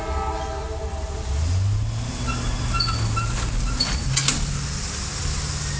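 Distant CSX freight train: the lead locomotive's multi-note air horn sounding, cutting off about half a second in, over the low rumble of the train moving away. A low engine drone then rises slightly in pitch, with a few knocks from the cars in the middle.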